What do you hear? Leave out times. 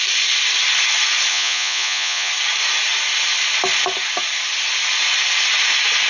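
Electric arc at the tip of an electrode in a cup of salt water, hissing and sputtering steadily with a low electrical hum as the released gas burns in a flame.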